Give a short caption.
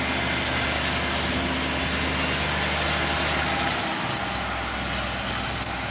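Vintage Massey Ferguson combine harvester's engine running steadily as the machine drives slowly.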